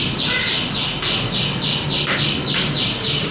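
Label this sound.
bird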